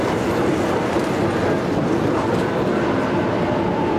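Hyundai Precision-built Korail 311000-series electric train rolling slowly along the platform as it comes in to stop, with a steady rumble of wheels on rail and a faint steady whine.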